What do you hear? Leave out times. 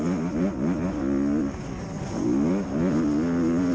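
Motocross bike engine running hard under the rider, its pitch rising and falling rapidly with the throttle over the rough track.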